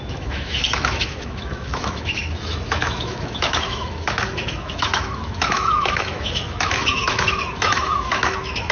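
Speedball rackets striking the tethered ball in a rally: a steady run of sharp hits, about one every half second to second, starting a second or two in.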